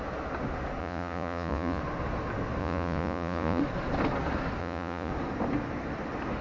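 Steady running noise of a moving vehicle, with a few faint knocks.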